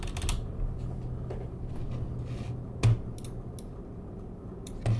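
Scattered taps and clicks on a computer keyboard, with one sharper click about three seconds in.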